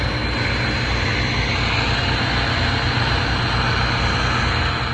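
Landini Mythos tractor's diesel engine running steadily, with a low pulsing rumble.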